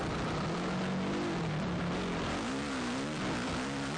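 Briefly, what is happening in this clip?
Motocross bike engine heard from on the bike, revving hard and easing off again and again as it runs round the track.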